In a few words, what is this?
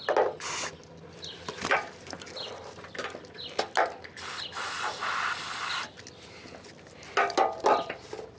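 aerosol spray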